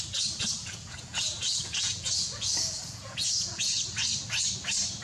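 Infant macaque screaming in a rapid series of shrill cries, about three a second, each dropping in pitch. These are the distress cries of a baby left on the ground, begging its mother to carry it.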